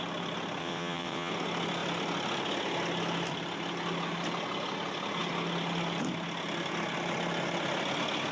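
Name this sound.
truck engine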